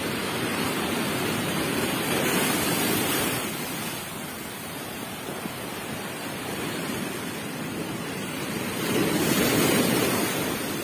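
Heavy storm waves crashing and surging against the shore. The rushing swells louder about one and a half seconds in, and again near the end as a big wave breaks over the seawall.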